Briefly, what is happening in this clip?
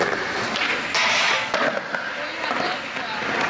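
Skateboard wheels rolling on concrete, with repeated clacks and hard impacts from tails popping and boards landing.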